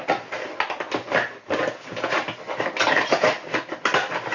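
Plastic turret parts of a 1/16 scale Tiger I model kit being handled against each other and the cardboard kit box: a dense, irregular run of clicks and knocks.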